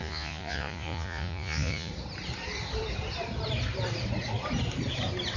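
Birds calling, many short calls overlapping, over a low background rumble.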